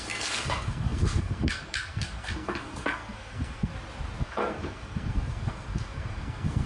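Crinkling plastic bags and clattering empty plastic bottles as a bag of bottles is set down and stowed, with a run of sharp knocks over the first few seconds and a short crinkle about halfway through. Low thuds from items being moved about run under it.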